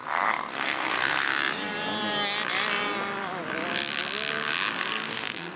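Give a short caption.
Motocross dirt bike engines being ridden hard, pitch rising and falling as the throttle opens and closes.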